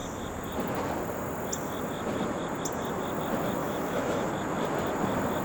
Soundscapes > Urban
AMBSubn-Summer Under the Bridge onto the Island, overhead traffic, crickets birdsong 630AM QCF Gulf Shores Sony IC Recorder
Underneath the Main Bridge onto the Island, Gulf Shores, Alabama. Overhead traffic, morning crickets and birdsong. Summer Morning.
Traffic, Morning, Birdsong, Summer, Bridge, Crickets, Island